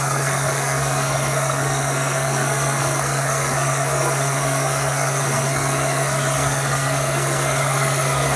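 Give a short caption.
An electric heat gun blowing steadily, shrinking heat-shrink tubing onto a freshly crimped battery cable lug. It is an even rush of air with a low motor hum underneath.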